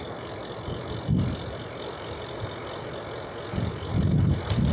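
Bicycle rolling along a road with a steady hiss of wind and tyres, a single knock about a second in, and a run of rattling knocks from the bike near the end.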